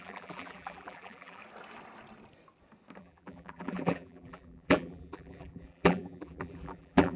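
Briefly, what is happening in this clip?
Maple sap pouring from a plastic gallon jug into a bucket.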